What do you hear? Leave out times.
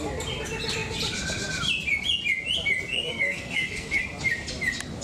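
Caged green leafbirds (cucak ijo) singing in competition.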